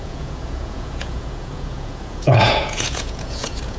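A protective backing sheet is peeled off a metal base plate by hand. There are faint handling sounds, then a short papery rustle and a few light clicks about two and a half seconds in.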